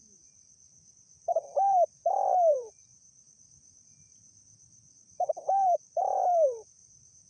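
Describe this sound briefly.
Spotted dove cooing.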